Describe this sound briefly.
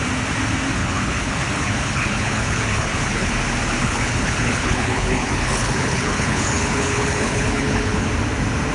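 CAF NS-07 metro train running, heard from inside the driver's cab: a steady low rumble.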